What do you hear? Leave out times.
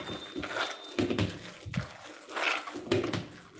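Hands churning thick cream in a steel bowl.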